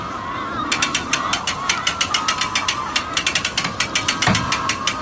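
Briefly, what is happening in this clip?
Ratchet of a hand-cranked winch on a mobile hen coop, clicking rapidly and evenly as it is wound to open the hens' doors.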